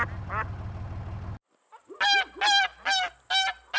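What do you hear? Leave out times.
A flock of domestic geese honking again and again in loud runs, with lower gabbling notes between the honks.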